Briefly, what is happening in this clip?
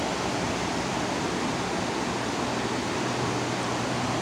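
River rushing and babbling over shallow rapids: a steady, even rush of water.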